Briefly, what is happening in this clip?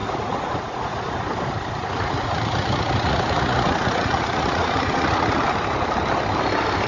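A vehicle engine running with road and wind noise while driving along a paved road.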